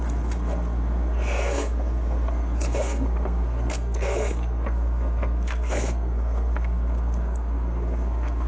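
A person slurping ribbons of creamy pasta in several short slurps, with chewing and faint clicks of a fork and spoon, over a steady low hum.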